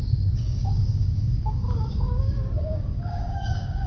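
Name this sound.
chicken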